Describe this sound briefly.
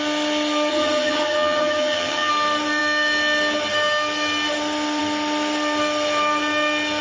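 CNC router spindle running with a steady high-pitched whine while its bit carves an ornamental relief into a wooden panel, over the hiss of the cut.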